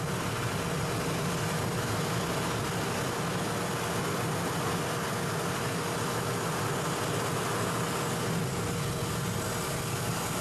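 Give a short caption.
YDN-85 plastic waste film recycling machine running steadily: a loud, even machine noise with a thin steady hum through it.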